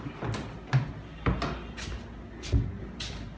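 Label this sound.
knocks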